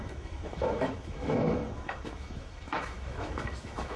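A few sharp taps of a walking cane on tiled paving, with soft shuffling footsteps between them.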